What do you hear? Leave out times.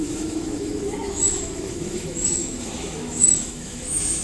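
Cats meowing: a few faint short calls.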